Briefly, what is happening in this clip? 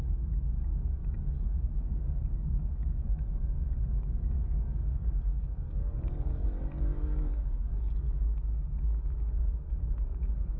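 The VFII Commodore Motorsport Edition's 6.2-litre V8 and its road rumble, heard from inside the cabin under hard track driving.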